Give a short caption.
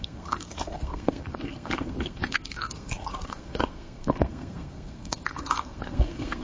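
Close-miked mouth sounds of someone biting and chewing raw honeycomb, with many irregular clicks.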